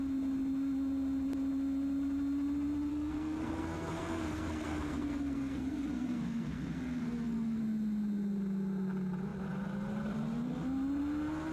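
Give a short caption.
Motorcycle engine heard from on board at track speed, its pitch rising and falling as the rider accelerates, shifts and brakes through corners, over steady wind noise.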